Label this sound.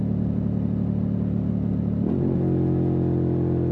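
motorcycle engine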